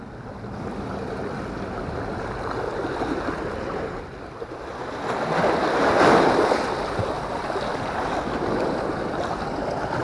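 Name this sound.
waves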